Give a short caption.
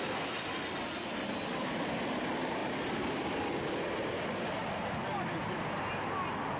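Jet engines of a Boeing 787-8 Dreamliner on final approach passing low overhead.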